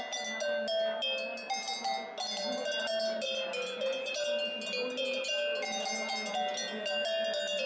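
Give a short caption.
A row of cowbells of different sizes hung from a wooden pole, struck rapidly with a stick to play a tune: quick, ringing metallic notes that change pitch without pause.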